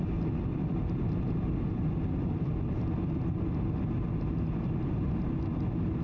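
Steady cabin noise of a Boeing 747-400 climbing after takeoff: its jet engines and the rushing air, heard from a window seat over the wing as a loud, even, low rumble.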